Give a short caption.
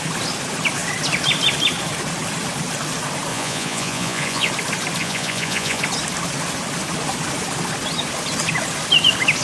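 Birds chirping in a few short clusters.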